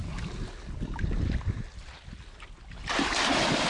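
Wind rumbling on the microphone over the small sounds of a dog wading in shallow loch water. About three seconds in, loud splashing starts as the dog bounds out through the water.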